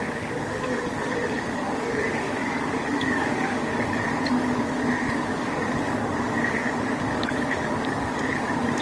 Recorded with a Sound Devices MixPre-3 and a stereo pair of JrF hydrophones.